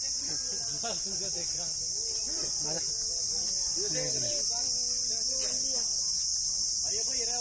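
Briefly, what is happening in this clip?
Steady high-pitched insect drone with no breaks, the loudest sound present. Faint distant voices can be heard underneath.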